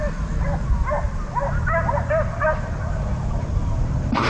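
Deer hounds baying faintly: a run of short, repeated cries as the pack trails a deer. Near the end a loud voice cuts in.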